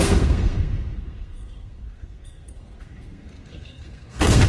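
Two cannon shots about four seconds apart, each a loud boom that dies away over about a second. They come from wheeled ceremonial field cannons fired one after another in a firing drill.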